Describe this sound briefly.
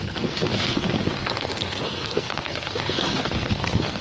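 Steady rain falling on pond water and into a wooden boat, with a few sharp knocks and splashes as branches are pulled about in the boat.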